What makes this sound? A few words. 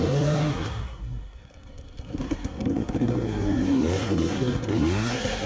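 dirt bike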